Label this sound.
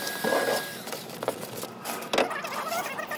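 power tool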